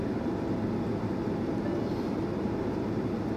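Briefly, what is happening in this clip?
Steady cabin noise inside a Boeing 767 taxiing to the runway.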